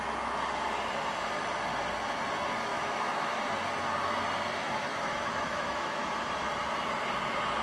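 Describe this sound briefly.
Handheld heat gun blowing steadily over wet acrylic paint, warming the silicone oil so that cells rise through the top layer.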